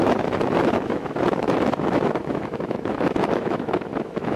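Wind rushing hard over the microphone of a motorcycle riding at road speed, with the bike's running and road noise mixed in underneath.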